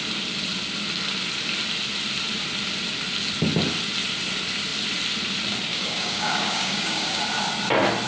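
Carrots and green peas sizzling steadily in butter in a thick-bottomed pan over a gas flame. A light knock comes about halfway, and a louder, sharper knock near the end as the pan is lifted and tossed.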